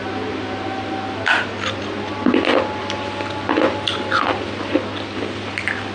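Thin baked terracotta clay bitten and crunched between the teeth: a sharp snap about a second in, then a run of short crunches in the middle and one more near the end.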